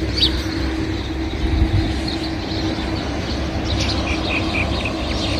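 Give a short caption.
Small birds chirping now and then.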